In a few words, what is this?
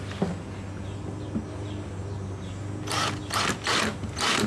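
drill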